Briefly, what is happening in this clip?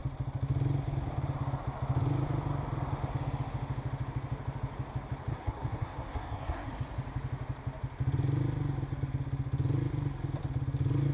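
Honda CBR125R's single-cylinder four-stroke engine idling steadily at a standstill.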